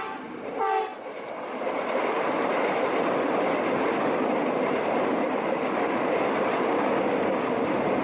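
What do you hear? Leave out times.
A KRL Commuter Line electric train approaches a level crossing.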